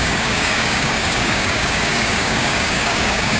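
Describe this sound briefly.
Steady rushing of a swollen flood river, an even, unbroken roar of water.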